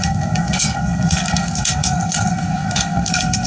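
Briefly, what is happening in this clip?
Wood stove fire burning, a steady low rumble with scattered sharp crackles and pops.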